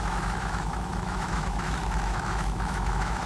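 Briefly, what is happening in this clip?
Steady low hum of background room noise.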